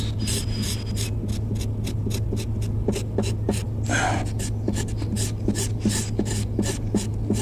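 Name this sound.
knife scraping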